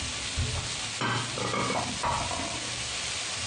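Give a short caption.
Diced celery, onion and red bell pepper sizzling in olive oil in a frying pan while a wooden spatula stirs and scrapes against the pan.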